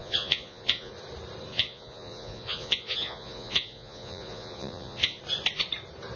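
Java sparrow giving short, sharp chip calls, about a dozen irregularly spaced notes with some in quick clusters.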